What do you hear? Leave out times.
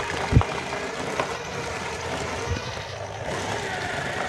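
Homemade slicer's motor spinning its cutter disc with a steady whirr as a cucumber is pushed down the chute and sliced.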